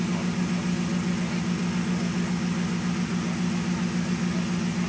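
LS1 V8 engine of a Range Rover running steadily at low revs, with an even low pulsing beat.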